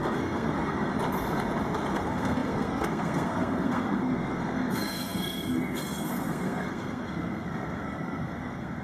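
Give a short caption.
Freight train of empty car-carrier wagons and covered goods wagons running past close by: a steady rumble of wheels on rail with repeated high-pitched wheel squeals.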